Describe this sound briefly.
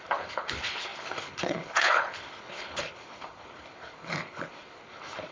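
Hard plastic clacking and rattling as a dog noses and paws at the pieces of a Trixie level-2 dog strategy game, knocking cones and lids against the board.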